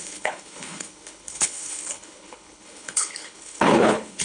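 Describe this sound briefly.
Gloved hands handling soft yeast dough on a kitchen countertop.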